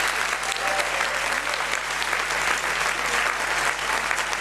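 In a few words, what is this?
applause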